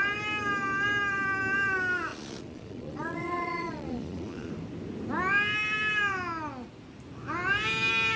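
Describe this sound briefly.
Two cats yowling at each other in a standoff.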